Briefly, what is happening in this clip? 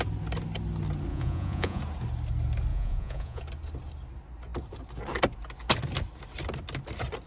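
Plastic dash trim and an aftermarket head-unit screen being handled and pressed into the dash: a run of small plastic clicks and knocks.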